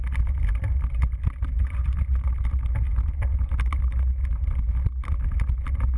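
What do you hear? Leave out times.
Mountain bike ride heard from a handlebar-mounted action camera: a steady, loud low rumble of wind buffeting the microphone, with frequent small rattles and knocks from the bike jolting over rough grass and ruts.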